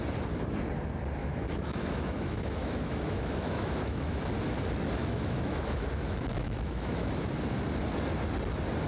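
Steady wind rush buffeting the microphone on a Yamaha Aerox 155 scooter ridden flat out at over 100 km/h, with its engine running under the wind noise.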